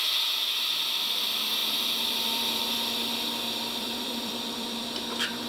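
TIG welding arc laying a tack weld on stainless steel with filler rod: a steady high hissing buzz with a low hum underneath.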